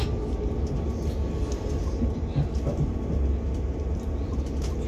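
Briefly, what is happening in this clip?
Steady rumble of a passenger train running on the rails, heard from inside the carriage, with a faint steady whine from the running gear.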